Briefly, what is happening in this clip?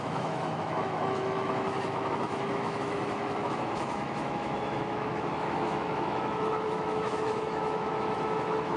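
Articulated city bus heard from inside while under way: steady engine and road noise.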